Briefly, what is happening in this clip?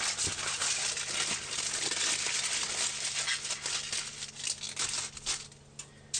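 Aluminium foil crinkling and crumpling as a burrito is folded up in it by hand.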